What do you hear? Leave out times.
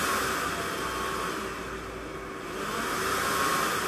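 12-volt computer fan, used as a fume extractor, blowing air on a variable-speed controller.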